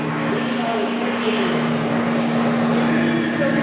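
Several electric floor fans running together: a steady motor hum under a rush of air. A thin higher whine joins about three seconds in.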